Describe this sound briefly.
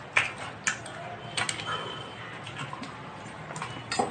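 Close-up chewing of puffed rice (muri) eaten by hand, with scattered crisp crunches and clicks.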